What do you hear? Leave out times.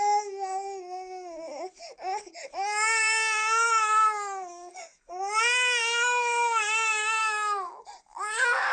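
An infant crying hard.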